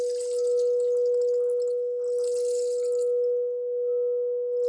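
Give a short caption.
Frosted crystal singing bowl sung by rubbing a mallet around its rim, holding one steady, unbroken tone. Over it a rain stick hisses and patters in waves as its fill runs down.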